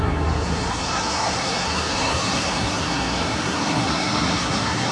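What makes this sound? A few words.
engine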